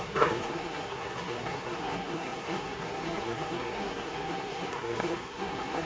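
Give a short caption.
Steady background hum in two close pitches over a low hiss.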